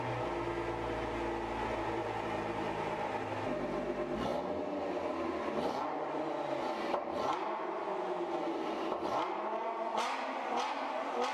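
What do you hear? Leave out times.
Nissan GT-R R35's twin-turbo 3.8-litre V6 free-revving through an Armytrix valvetronic exhaust with the car standing still.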